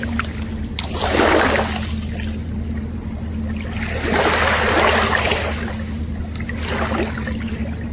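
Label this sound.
sea waves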